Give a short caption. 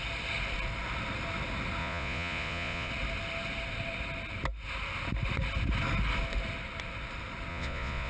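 Steady wind rushing over the jumper's camera microphone during a parachute descent under canopy, with a few sharp clicks scattered through it.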